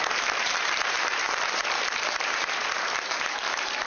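Audience and choir children applauding: steady, loud clapping from many hands.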